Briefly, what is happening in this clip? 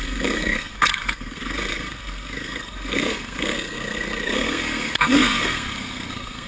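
KTM 500 EXC enduro bike's single-cylinder four-stroke engine revving up and down as it is ridden over rough trail, with clatter and knocks from the bike and ground.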